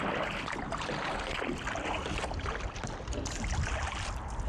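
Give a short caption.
Water splashing and washing along the bow of a kayak as it moves through calm water, close up, with many irregular short splashes and drips.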